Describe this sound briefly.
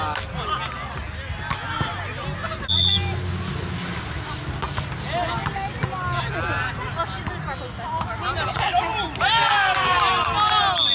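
Pickup volleyball rally.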